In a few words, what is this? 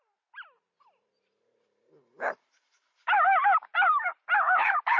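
dog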